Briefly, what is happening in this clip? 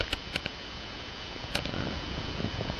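Syrian hamster munching a crisp green vegetable close to the microphone.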